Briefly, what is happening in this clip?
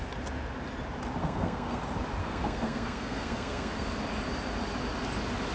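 DM62 diesel locomotive's two-stroke V12 diesel engine running as the locomotive approaches with a passenger train. A steady low drone grows gradually louder.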